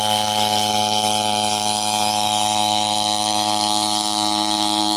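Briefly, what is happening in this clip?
Hybrid agricultural spraying drone in flight: its onboard fuel-driven generator engine running at a steady pitch together with the buzz of its rotors, with a higher whine that slowly drifts up and down.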